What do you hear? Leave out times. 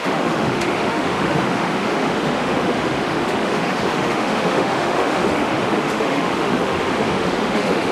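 Mountain stream flowing over rocks.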